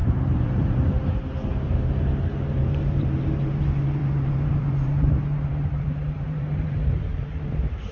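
A steady low engine hum holding one pitch, over wind noise on the microphone; the hum drops away about eight seconds in.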